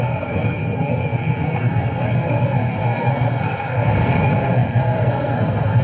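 Portable gas camping stove burning steadily under a pan of soup: a constant hissing rush with a low hum underneath.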